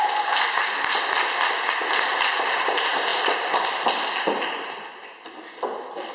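Audience applauding: a dense, steady patter of many hands clapping that dies away about five seconds in.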